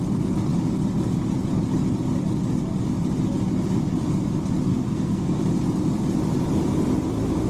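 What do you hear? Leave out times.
The Avro Lancaster's Packard-built Rolls-Royce Merlin V12 piston engines running together, a loud steady drone heard from inside the fuselage.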